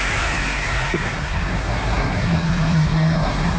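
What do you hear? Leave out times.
City street traffic.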